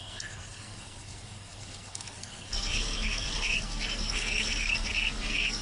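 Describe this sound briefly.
Outdoor insect and bird ambience.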